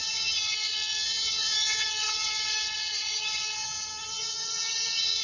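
Tiny model aeroplane engine running with a steady, high-pitched buzzing whine as it pulls a seated person round a pivot.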